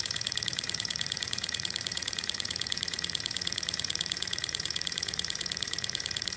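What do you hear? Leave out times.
Tarot large-scale Stirling engine model running steadily with a rapid, even ticking from its crank and linkage. Its burner flame is out, so it is running on the heat stored in its hot stainless cylinder.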